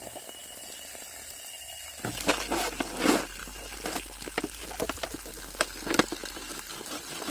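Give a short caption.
Water trickling and splashing.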